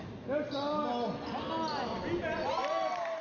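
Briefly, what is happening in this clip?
Basketball game in a gym: a basketball dribbled on the wooden court with repeated bounces, under the calls and shouts of players and spectators.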